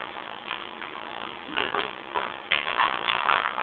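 Ferrets scrabbling and playing, an irregular run of light clicks and scuffles that is busiest about two and a half seconds in.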